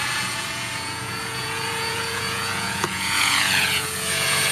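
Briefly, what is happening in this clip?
MSH Protos electric RC helicopter in flight: its stock motor and spinning rotor give a steady whine and hum that swells and sweeps in pitch as it passes back and forth.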